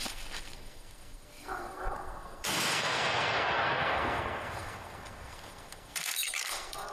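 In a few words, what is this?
rifle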